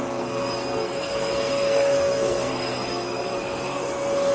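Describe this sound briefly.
Dyson DC14 upright vacuum cleaner running with a steady high motor whine.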